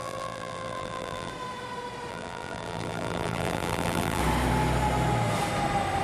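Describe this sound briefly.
Fire engine siren wailing in a single slow cycle.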